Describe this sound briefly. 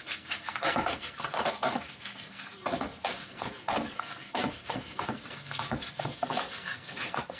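Scouring pad scrubbing the plastic inner tub of a top-loading washing machine in runs of quick back-and-forth strokes.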